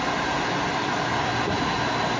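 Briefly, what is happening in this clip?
Studer S20 CNC cylindrical grinder running, its grinding-wheel spindle and drives giving a steady hum with several steady whining tones.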